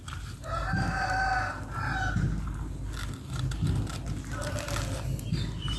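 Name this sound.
rooster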